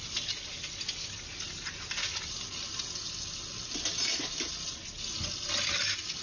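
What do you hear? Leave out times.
Kitchen tap running steadily into a sink while things are washed by hand under the stream.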